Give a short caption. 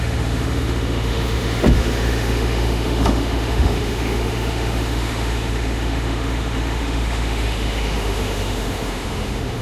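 Subaru Crosstrek's flat-four engine idling steadily, with a few sharp knocks of its doors being handled.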